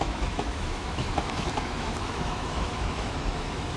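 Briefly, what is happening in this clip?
Diesel multiple-unit trains running in over the station approach, wheels clicking over rail joints and pointwork, growing steadily louder.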